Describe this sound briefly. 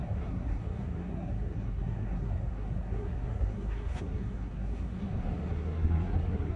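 Scania K230UB city bus under way: its five-cylinder diesel engine rumbles steadily while a fainter whine rises and falls in pitch several times as the bus speeds up and slows, with a few faint rattles.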